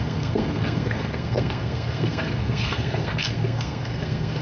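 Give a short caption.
Close-miked chewing of noodles and boiled egg, with many short wet mouth clicks and slurping of noodles.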